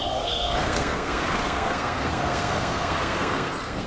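Barred metal altar gate being slid shut, a loud, even scraping noise that builds about a second in and lasts about three seconds.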